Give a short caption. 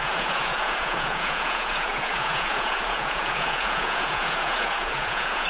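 Steady chorus of frogs.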